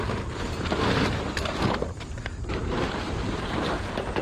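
Wet plastic garbage bag being handled and pulled open by hand, rustling and crinkling, with a few sharp clicks near the middle.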